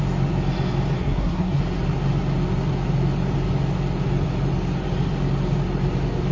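Car engine idling: a steady low hum that does not change.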